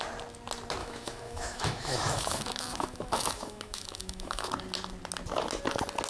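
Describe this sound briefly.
Slime kit packaging being handled and opened: faint crinkling and rustling with scattered small clicks.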